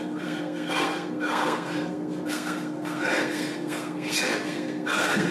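A man breathing hard and unevenly through pursed lips, a quick series of loud, rough exhalations and gasps: the cold-shock breathing of someone sitting in an ice-filled bath.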